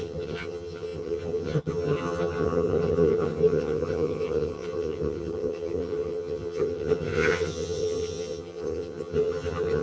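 Underwater sound of a scuba diver breathing through a regulator: hissing bursts of air and bubbling exhalations, at the start, about seven and a half seconds in and again near the end, over a steady hum.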